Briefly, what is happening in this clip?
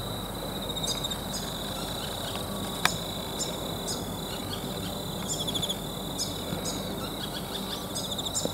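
Wildlife calls.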